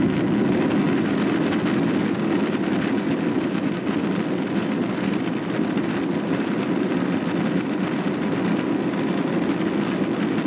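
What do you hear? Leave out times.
Cabin noise inside an Airbus A321-200 moving along the ground: a steady, loud engine and rolling rumble.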